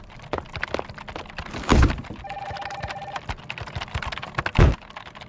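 Office adding-machine keys clicking faintly and irregularly, with two louder clunks about one and a half seconds in and near the end, and a brief faint tone in the middle.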